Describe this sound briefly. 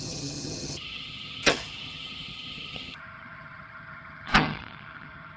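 Compound bow firing.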